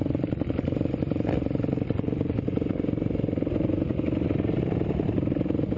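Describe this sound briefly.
Honda dirt bike engine running hard under load, heard up close from a camera mounted on the bike.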